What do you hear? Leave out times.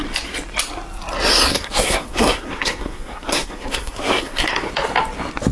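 Close-miked chewing and biting of braised meat: wet mouth sounds with many irregular clicks.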